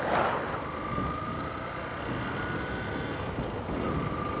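Yamaha FZ-S V2 motorcycle's single-cylinder engine running steadily while riding at low road speed, heard from the rider's position with wind rushing over the microphone and a faint steady high whine.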